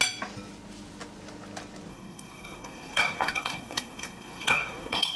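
Whisk stirring flour into batter in a glass mixing bowl, a soft scraping broken by knocks, with several sharp ringing clinks of utensils against the bowls near the end.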